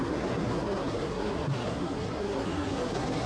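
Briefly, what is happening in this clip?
Surf washing and breaking against jetty rocks, a steady rushing of waves, with wind buffeting the microphone.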